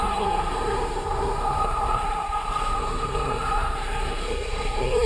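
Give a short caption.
Small two-stroke nitro glow engine (an SH .07 converted from an RC car, with a tuned pipe and a 5x3 prop) running at full throttle on a model plane in flight: a steady high-pitched whine.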